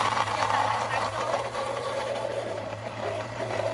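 Electric countertop blender running steadily, its motor humming as it blends chunks of fruit into juice.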